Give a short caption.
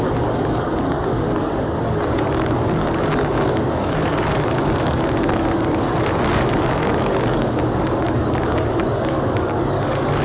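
A pack of dirt late model race cars running laps on a clay oval, their V8 engines making a steady, dense drone.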